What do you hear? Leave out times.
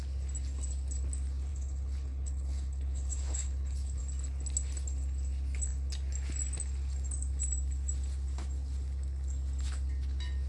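Puppies suckling at their mother.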